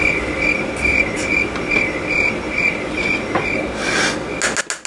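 A cricket chirping steadily in the background, a faint repeated chirp about twice a second.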